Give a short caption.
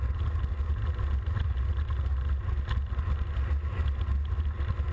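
Steady low wind rumble buffeting the microphone of a camera riding on a bicycle descending a paved road at speed.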